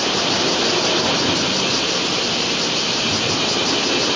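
Distant approach of a freight train hauled by a JR Freight EF210 electric locomotive: a steady hiss over a low rumble.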